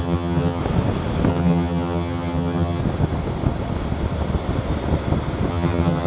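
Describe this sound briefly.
Motorcycle engine running at road speed under heavy wind rush on the microphone, its note rising and falling as the bike speeds up and slows through the bends.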